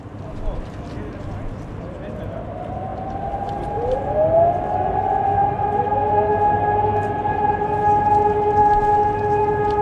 köln, hohenzollernbrücke - sirens testing, all clear signal
city wide sirens test, churchbells, wind, sounds of nearby train bridge